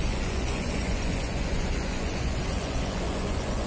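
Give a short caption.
Steady outdoor ambience, an even rushing noise.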